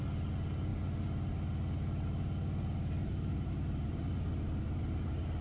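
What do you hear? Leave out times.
Harley-Davidson Fat Boy Lo's air-cooled V-twin engine running steadily.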